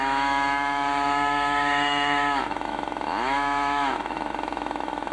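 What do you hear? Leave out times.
Engine of a large radio-controlled Pitts Special biplane model running steadily on the ground.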